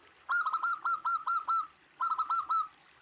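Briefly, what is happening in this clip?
Zebra dove (local perkutut) singing.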